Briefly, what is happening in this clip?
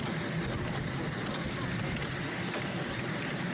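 Steady running noise of a ride-on miniature steam railway train heard from aboard: a continuous rumble with irregular sharp clicks.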